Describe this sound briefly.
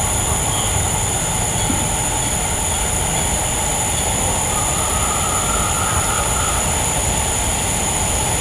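Forest ambience: a steady high-pitched insect drone of two unbroken tones.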